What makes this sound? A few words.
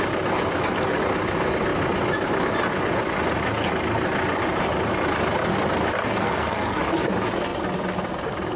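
4x4 vehicle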